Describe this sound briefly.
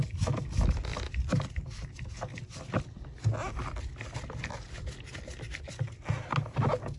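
Screwdriver turning screws into the plastic mechanism cover of a Thetford Aqua Magic IV RV toilet, with scattered small clicks and scrapes of the tool and gloved hands on the plastic housing.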